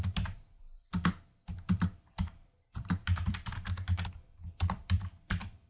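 Typing on a computer keyboard: clusters of quick keystrokes separated by short pauses.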